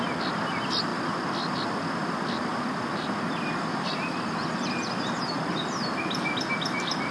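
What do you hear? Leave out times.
Small birds chirping and calling over a steady outdoor background noise.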